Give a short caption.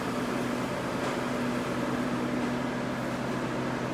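Tea-factory processing machinery (leaf roller and CTC cutting machines) running with a steady electric-motor hum.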